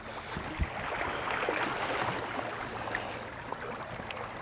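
Small waves lapping and washing against the rocks, a steady splashy hiss, with a soft low knock under a second in.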